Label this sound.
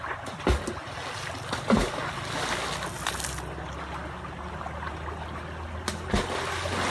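splash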